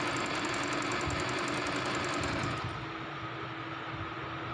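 Singer Simple electric sewing machine stitching, the needle running in a fast, even rhythm. About halfway through it gets quieter and settles to a steadier hum.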